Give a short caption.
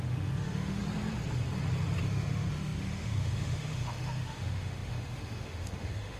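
City street at night.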